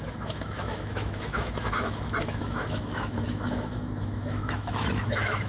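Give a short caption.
Dogs panting hard while a Boerboel and a Serbian Defense Dog play-wrestle.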